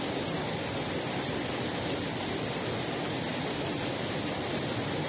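Heavy thunderstorm rain pouring steadily onto a wet street, an even, unbroken hiss.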